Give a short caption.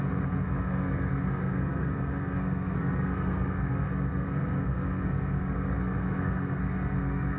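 ICP Bingo ultralight's engine and propeller running steadily in flight, a constant drone heard inside the cockpit.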